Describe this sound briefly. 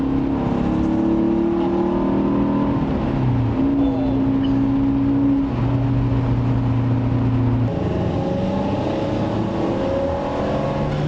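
Porsche 914 2.0's air-cooled flat-four engine running under way at a steady pace, its note stepping up and down in pitch a few times as the revs change.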